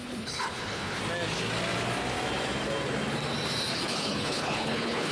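Busy city street traffic: engines of minibuses, cars and a small truck passing close by, swelling as a vehicle goes past, with people's voices in the street mixed in.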